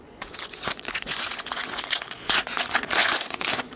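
Foil wrapper of a chrome baseball card pack being torn open and crinkled by hand: a loud crackling rustle that starts about half a second in and stops just before the end.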